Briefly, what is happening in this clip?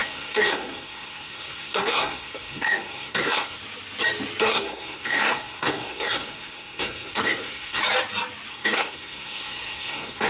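Eggplant slices sizzling in oil in a honeycomb-textured wok, with a metal spatula scraping and clinking against the pan in quick, irregular strokes over a steady frying hiss.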